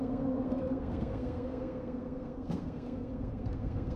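Steady low rumble of vehicle traffic crossing the bridge deck overhead, with a constant two-note hum and a few faint clicks.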